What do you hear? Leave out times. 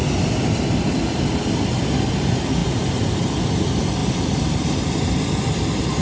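Hot air balloon's propane burner firing.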